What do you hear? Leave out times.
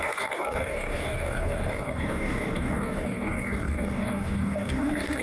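Muffled, continuous rush and churn of water past a GoPro's waterproof housing underwater.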